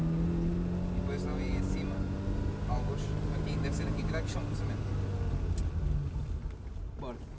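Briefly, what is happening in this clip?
Inside the cabin of an Opel Kadett C 1204, its four-cylinder engine is heard under way.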